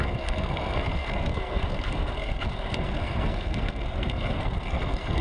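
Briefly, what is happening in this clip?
Mountain bike rolling over a dirt forest trail, picked up through a camera clamped to the seat post: a heavy, steady rumble of tyre and frame vibration with wind buffeting the microphone and scattered small rattles and clicks.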